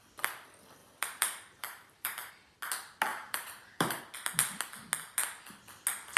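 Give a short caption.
Ping pong balls batted with a paddle and bouncing on a hardwood floor: a busy run of sharp light clicks, with many balls' bounces coming quicker and fainter as they die away.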